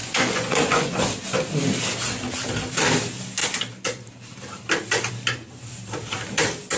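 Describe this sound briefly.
The plastic frame and clips of an LED TV panel being pried loose with a screwdriver: a run of irregular clicks, snaps and knocks of plastic against the metal chassis.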